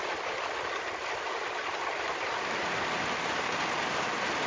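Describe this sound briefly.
Steady rain falling on a flat roof, an even hiss with no distinct drops standing out.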